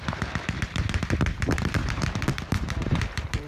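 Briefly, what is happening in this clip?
Heavy blank gunfire from many weapons at once.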